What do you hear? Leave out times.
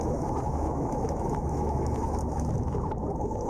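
Muffled, steady underwater rumble of water noise picked up by the camera in its housing.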